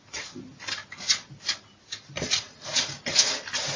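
Hands rubbing flour together with oil and butter in a plastic bowl: soft rustling swishes, two or three a second, as the fat is worked into the flour for a rusk dough.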